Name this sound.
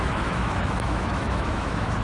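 road traffic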